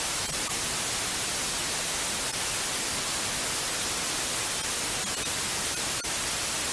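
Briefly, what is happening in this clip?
Steady white noise: an even, unchanging hiss, brightest in the treble.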